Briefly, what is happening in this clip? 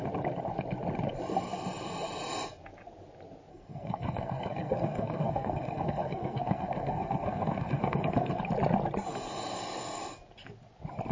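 Scuba diver breathing through a regulator underwater: a short high hiss on each inhale.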